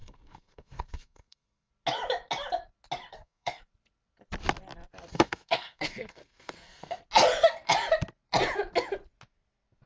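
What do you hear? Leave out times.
Harsh coughing in several fits.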